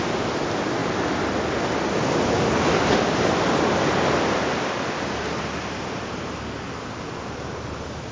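Ocean surf breaking and washing up the sand: a steady rush that swells about two and a half seconds in and eases off later on.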